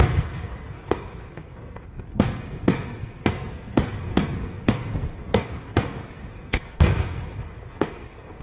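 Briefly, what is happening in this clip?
Daytime fireworks: aerial shells bursting overhead with sharp bangs, each trailing off in an echo.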